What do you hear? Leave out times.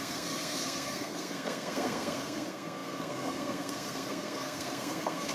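JCB JS200 LC hydraulic excavator working a log grapple: its diesel engine runs steadily under a constant whine, with a few short knocks as eucalyptus logs are gripped and set down.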